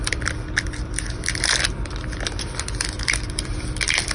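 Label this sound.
card pack wrapper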